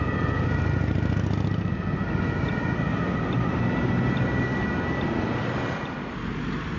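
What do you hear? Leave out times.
German two-tone emergency sirens (Martinshorn) on ambulance and emergency-doctor vehicles, alternating between a high and a low note, with engine and traffic noise beneath.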